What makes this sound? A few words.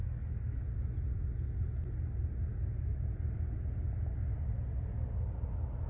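traffic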